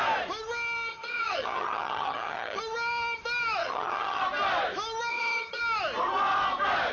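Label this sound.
crowd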